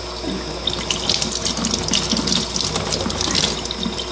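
Kitchen faucet running into a stainless steel sink, the stream splashing and spattering unevenly off hands and shaggy mane mushrooms being rinsed under it; the splashing picks up about a second in.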